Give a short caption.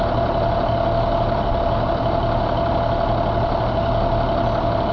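2007 International DT466E inline-six turbo diesel idling steadily, with a steady whine running over the engine note.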